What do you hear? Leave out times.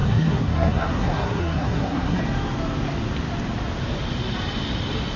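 Knocks and clicks on the windshield glass as wiper blades are fitted, heard muffled from inside the car cabin.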